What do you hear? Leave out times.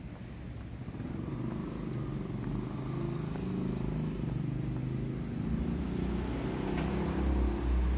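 Street traffic, with a delivery box truck's engine passing close by.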